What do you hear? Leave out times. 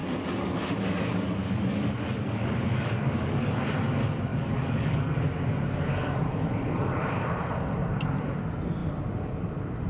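Boeing 737-800's CFM56 turbofan engines at takeoff power.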